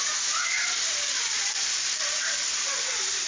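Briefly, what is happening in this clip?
Jowar flour dosa batter sizzling steadily on a hot non-stick pan as it cooks.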